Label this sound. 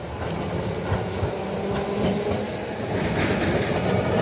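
tram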